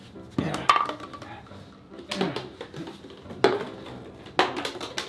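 Empty plastic bottles being knocked over and clattering on the floor: about four separate knocks, roughly a second apart.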